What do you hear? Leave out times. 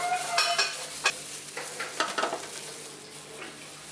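Disposable plastic gloves crinkling and rustling as red bean paste is rolled into balls between the palms, with scattered short clicks.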